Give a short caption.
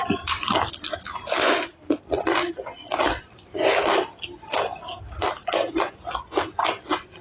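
A person eating panipuri one after another: crisp puri shells crunching as they are bitten, and wet chewing of the shells soaked in spiced water. The crunches come in quick, uneven strokes, with a few louder ones.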